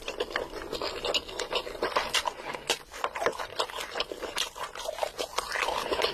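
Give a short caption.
Close-up eating sounds: a person chewing and biting mouthfuls of biryani and curry eaten by hand, a dense run of small clicks and crunches.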